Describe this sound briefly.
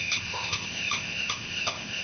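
Battery-operated toy dog's small electric motor running steadily.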